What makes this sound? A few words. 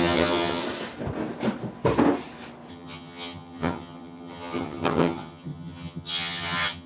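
motor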